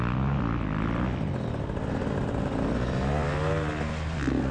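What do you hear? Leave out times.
Enduro dirt bike engine ridden hard, its pitch repeatedly climbing and dropping with throttle and gear changes.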